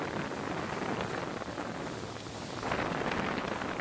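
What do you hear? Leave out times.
Wind buffeting the camera's microphone, a steady rushing noise that swells and eases in gusts.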